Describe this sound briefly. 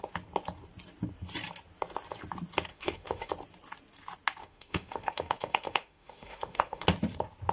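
Small plastic spatula stirring a thick, wet paste of cocoa powder and egg in a glass bowl: many quick sticky clicks and scrapes against the glass.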